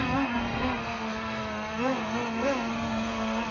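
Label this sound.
RC nitro engine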